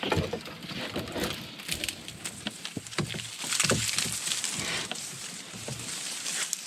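Dry cattail stalks rustling and crackling as they are grabbed, bent and broken by hand, with a rope dragged through them: irregular crackles and knocks.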